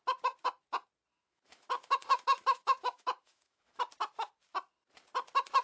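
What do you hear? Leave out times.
Domestic chicken clucking.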